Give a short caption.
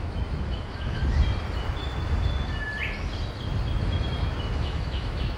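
Birds chirping over a steady low rumble.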